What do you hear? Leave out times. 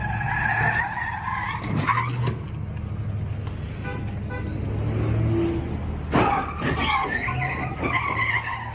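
Car tyres squealing in long, wavering screeches as a sedan spins donuts on asphalt, with the engine running underneath. The squealing comes in two spells.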